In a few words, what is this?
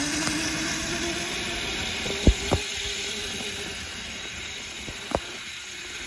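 electric dirt bike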